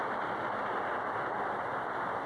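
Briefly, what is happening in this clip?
Audience applauding steadily: dense, even clapping with no break.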